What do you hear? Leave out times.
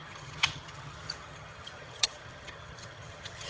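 Scattered clicks and rustling from rummaging through clothing pockets, over a steady low hum.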